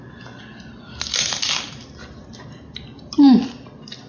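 Tortilla chip crunching for about half a second, a little over a second in.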